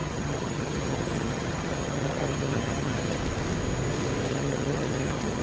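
Steady rushing background noise of a large hall, with a faint high whine and no speech.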